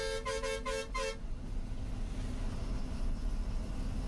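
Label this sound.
bus horn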